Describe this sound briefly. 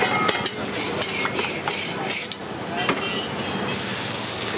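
A steel spoon and lids clinking and knocking against stainless steel chutney containers, several sharp knocks with a short ring, over a steady din of street noise.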